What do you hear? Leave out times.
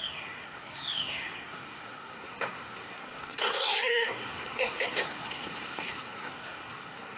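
Dogs chewing rubber squeaker toys: two short falling squeaks.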